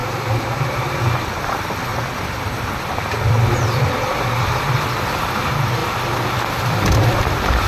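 Motorcycle engines running at low speed in slow street traffic, with an uneven low rumble and a short knock about six and a half seconds in.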